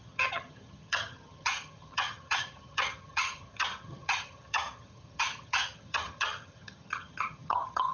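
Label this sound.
parrot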